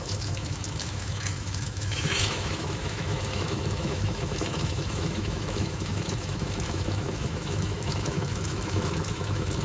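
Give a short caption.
Batter frying in hot oil in a pan.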